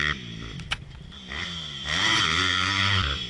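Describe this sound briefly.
Pit bikes' single-cylinder four-stroke engines (190 Daytona and 150 Tokawa) revving hard on a dirt track, the pitch climbing through the gears and dropping as the throttle is chopped, over and over as the bikes pass and jump.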